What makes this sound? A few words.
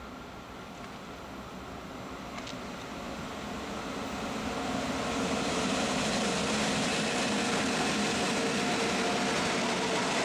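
freight train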